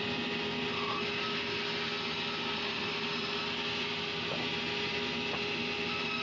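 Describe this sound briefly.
Vertical band sawmill running steadily as it rips a log of terap, a fibrous timber, lengthwise: a constant machine hum under the hiss of the blade in the wood. A few short knocks come from the timber being handled.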